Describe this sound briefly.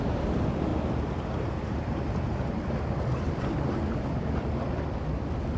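Small ocean waves washing against the rocks of a jetty, a steady wash of surf.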